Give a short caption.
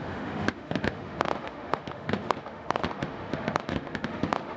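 Fireworks display: shells bursting in a rapid, irregular string of sharp bangs and crackles, over a continuous rumbling haze of overlapping reports.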